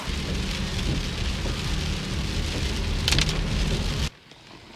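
Steady rain falling, with a heavy low rumble underneath. About four seconds in it cuts off suddenly to a much quieter hush.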